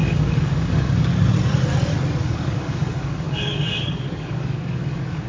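Steady low rumble of street traffic and engines, with a brief high-pitched tone about three and a half seconds in.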